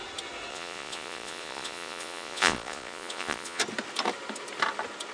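Inside a car: a low engine rumble that fades away early on, a sharp clunk about two and a half seconds in, then a run of small clicks and knocks as someone moves about in the cabin.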